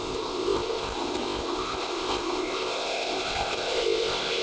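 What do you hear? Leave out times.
Suzuki GSX-R750's inline-four engine on a dyno power run, its note rising steadily from low revs to high revs as the rear wheel drives the roller.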